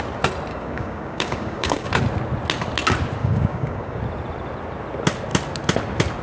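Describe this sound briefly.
Paintball markers firing: irregular sharp pops, single shots and quick runs of two or three.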